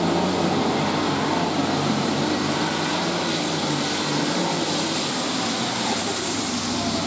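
John Deere light pro stock pulling tractor's turbocharged diesel running hard under load as it drags the pulling sled, its engine note wavering. A high turbo whistle falls away about six seconds in.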